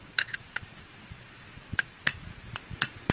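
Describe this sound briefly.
Light metal-on-metal taps and clinks, irregular and sharp, some with a brief ring, as the rocker-arm shaft of a Field Marshal Comet 5 HP diesel engine is knocked out of its rocker bracket and the parts are handled.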